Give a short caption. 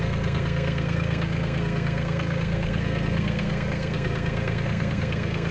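Mahindra 1626 compact tractor's diesel engine idling steadily, just after being started.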